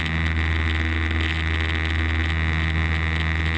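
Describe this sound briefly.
Cessna 172's piston engine and propeller running steadily, heard from inside the cabin.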